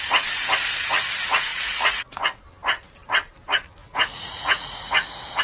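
Cobra hissing loudly and steadily; the hiss cuts off suddenly about two seconds in and returns more faintly about four seconds in. Short, sharp barking calls from a meerkat repeat about twice a second throughout.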